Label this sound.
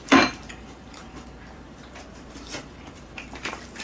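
noodle slurping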